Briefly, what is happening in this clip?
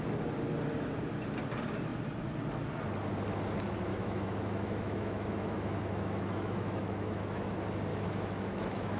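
A boat engine droning steadily over wind and water noise.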